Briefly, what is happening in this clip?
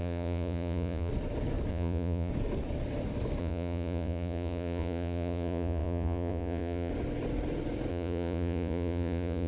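Ural Tourist sidecar motorcycle's flat-twin engine running steadily while riding a dirt track, mixed with wind noise on the bike-mounted microphone.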